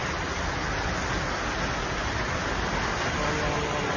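Heavy rain and flash-flood water rushing down a city street, a steady loud hiss.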